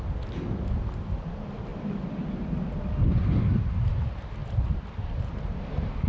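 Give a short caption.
Electric RC speedboat on 12S LiPo power running out on the water in two passes. On the first, its motor whine climbs in steps as the throttle opens.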